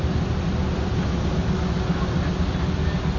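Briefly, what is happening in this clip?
Steady low rumble of a car running, heard from inside its cabin, with a faint steady hum above it.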